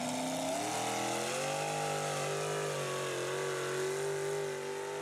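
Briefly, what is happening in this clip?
Big mud truck engine revving hard as the truck churns through deep water and mud, its pitch climbing and falling with the throttle.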